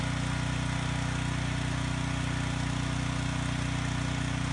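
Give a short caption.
Briggs & Stratton single-cylinder engine of a portable generator running on propane: it comes up to speed just after being pull-started, runs at a steady speed.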